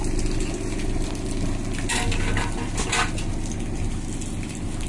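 Small excavator's diesel engine running steadily, with two sharp metallic clinks about two and three seconds in.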